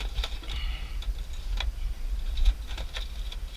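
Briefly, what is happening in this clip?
Scattered light clicks and taps from handling items at a snack vending machine.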